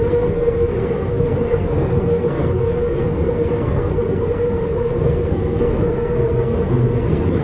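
Subway train running, heard from inside the car: a steady rumble of the wheels on the rails with a steady hum through it, cutting off suddenly near the end.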